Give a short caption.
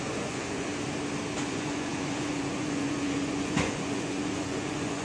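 Steady whirring hum of industrial laundry machinery.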